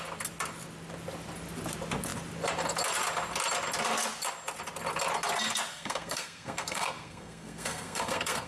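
Small metallic clinks and rattles of steel fish wires and bolt hardware against the vehicle's frame rail and a steel trailer hitch as the hitch is raised and the wires are drawn tight. They come in several short clusters over a steady low hum.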